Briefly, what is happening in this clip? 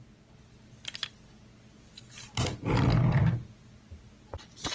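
A plastic surprise egg with a toy train inside being handled and opened.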